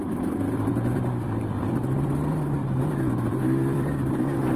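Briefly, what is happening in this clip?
Off-road motorcycle engine running under load on a rocky uphill trail, heard from on board, its note rising and falling with the throttle.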